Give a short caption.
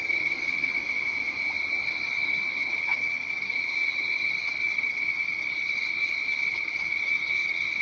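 Steady chorus of night insects: one unbroken high-pitched trill.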